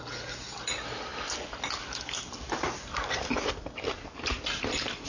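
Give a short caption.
Eating at a table: chewing, and cutlery clinking and scraping against plates and dishes in many small irregular clicks.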